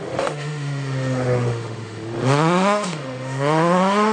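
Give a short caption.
Rally cars passing one after another, their engines revving up and down through the gears.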